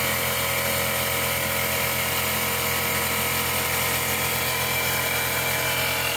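Electric air compressor running steadily and working hard as it fills its tank, then shutting off abruptly near the end once the tank has reached full pressure.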